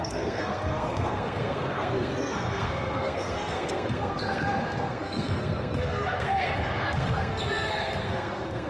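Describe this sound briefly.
Basketballs bouncing over and over on a hardwood gym floor, with short high squeaks scattered throughout, echoing in a large gym.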